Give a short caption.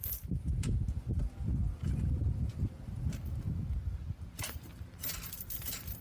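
Steel chain rattling and clinking against a steel wheel and a metal bar as it is handled, in bursts.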